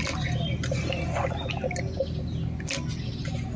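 Cut potato pieces and jackfruit seeds dropped by hand into water in a metal karai: a few separate plops and knocks against the pan.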